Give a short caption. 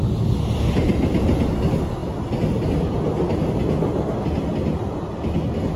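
Freight train of container wagons passing on a steel girder bridge: a loud, steady rumble with wheels clattering over rail joints.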